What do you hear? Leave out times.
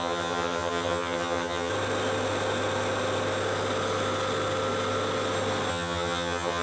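Machinery in the machine room of a series 461 electric locomotive running: a loud, steady low hum with several steady whines and a whirring hiss above it, unchanging throughout.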